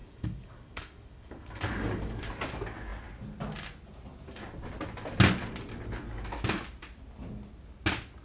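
Irregular knocks, clicks and rustles of hands handling clay and objects on a hard work surface, the loudest knock a little past halfway and two more near the end.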